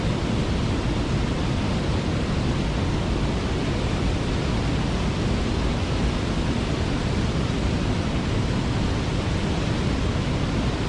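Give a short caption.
Waterfall pouring steadily: an even, unbroken noise of falling water.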